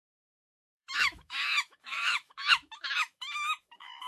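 A run of about six short pitched animal calls, starting about a second in, of the clucking kind a hen makes.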